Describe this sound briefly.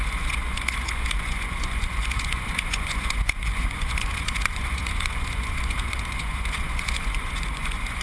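Truck driving at road speed: steady low rumble of engine and tyres under a rush of wind on the microphone.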